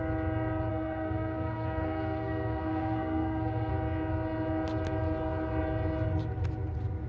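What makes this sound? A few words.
train horn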